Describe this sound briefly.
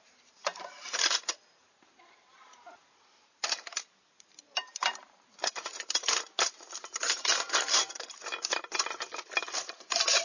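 Aluminium pots, lid and stand of a Trangia Storm Cooker clinking and clattering as the nested set is unstrapped and taken apart, set down on a wooden tabletop.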